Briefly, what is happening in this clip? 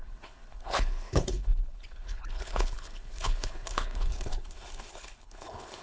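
A sealed box of baseball cards being torn open and handled: a run of short, sharp rips and crackles of its wrapping and cardboard.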